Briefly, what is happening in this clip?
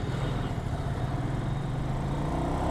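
Hartford Leopard 223 cruiser's carbureted engine pulling through the gears while riding.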